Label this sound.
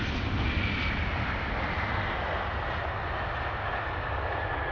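jet airliner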